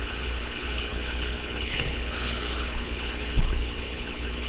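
Steady low hum and hiss of room noise picked up by a home camcorder, with a few faint clicks and knocks; the loudest knock comes about three and a half seconds in.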